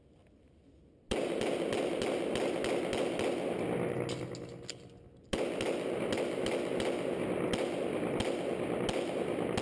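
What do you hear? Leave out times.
Shot timer beep.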